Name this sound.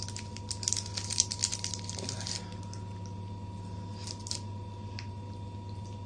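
candy wrapper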